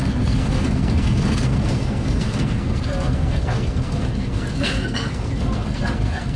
sounds at the entrance, drive up, sounds after arrival